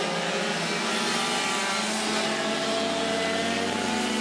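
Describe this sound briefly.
A pack of 50 cc two-stroke racing mopeds (Mofas) running hard through a series of bends. Many high engine notes overlap, each rising and falling as the riders come off and back onto the throttle.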